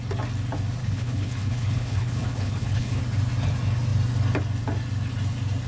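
Dough balls deep-frying in a pot of oil with a light sizzle, and a metal spoon clicking against the pot a few times, in pairs near the start and again around four and a half seconds in. A loud steady low hum, like a small motor running, lies underneath and is the loudest thing heard.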